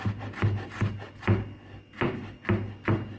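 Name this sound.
knife chopping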